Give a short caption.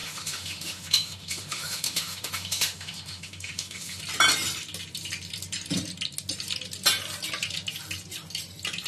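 Mustard oil heating and crackling in an aluminium pot, with a metal spoon clinking and scraping against the pot.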